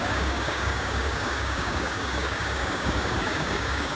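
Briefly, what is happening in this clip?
Water rushing and churning past the hull of a moving ferry, a steady hiss, with wind buffeting the microphone in an uneven low rumble.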